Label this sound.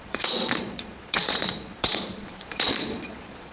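hook clinking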